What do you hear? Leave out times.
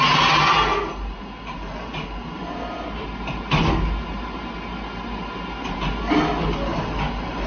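Fadal VMC 15 CNC vertical mill running a Renishaw probing cycle: axis motors whirring as the machine moves the probe between touch points.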